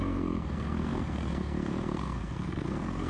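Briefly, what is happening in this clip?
Dirt bike engine running hard on a trail ride, its revs rising and falling continuously as the rider works the throttle.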